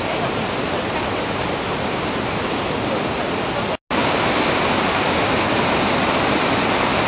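Kivach waterfall on the Suna River rushing steadily. About halfway through there is a split-second dropout in the sound, after which the rush is slightly louder.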